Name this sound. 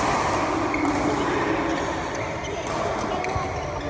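badminton racket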